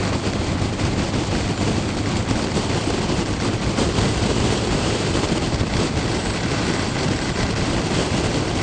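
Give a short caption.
Wind buffeting the microphone of a touring motorcycle on the move, a dense rapid crackle over the steady hum of the engine and road noise, with no letup.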